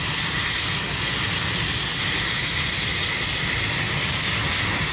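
UH-60 Black Hawk helicopter running on the ground with its main rotor turning, warming up before takeoff: its twin turboshaft engines give a steady high whine over the beat of the rotor.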